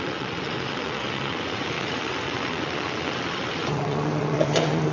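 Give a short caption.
Ford 4000 tractor engine running steadily under load while pulling a plough, with other tractor engines working across the field.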